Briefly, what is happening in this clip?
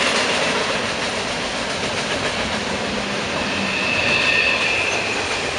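Diesel-hauled freight train passing close by.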